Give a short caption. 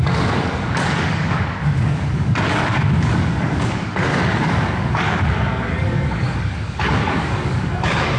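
Roller hockey play on a wooden sports-hall floor: inline skate wheels rolling with a steady low rumble, broken by repeated sharp thuds and clacks of sticks and ball and skates striking the boards, echoing in the large hall.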